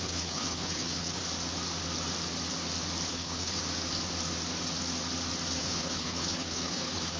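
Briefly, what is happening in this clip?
Steady rain, an even hiss that holds level throughout, with a steady low hum underneath.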